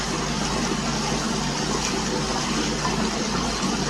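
Steady low mechanical hum with a hiss over it, running evenly with no break or change.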